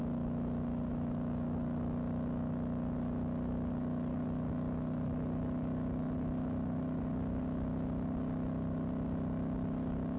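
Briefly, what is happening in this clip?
Triumph Scrambler 1200 XC's 1200 cc parallel-twin engine running at steady revs while the motorcycle cruises at speed.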